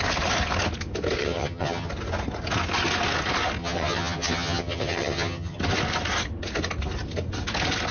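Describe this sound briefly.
Cardboard box flaps opened and paper drink-mix stick packets handled and dropped into a plastic container: a dense run of light crinkles, taps and clicks.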